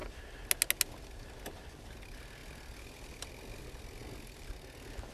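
Fat-tyre bike rolling along a dirt singletrack, a steady low rumble of tyres and wind on the microphone. About half a second in there is a quick run of four sharp clicks.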